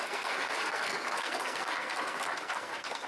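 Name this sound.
audience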